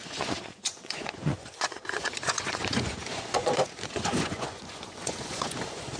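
Handling noise from an AR-15 rifle that has just been unloaded and checked: a sharp click at the start, then scattered light clicks and rustling, with a faint voice briefly in the background.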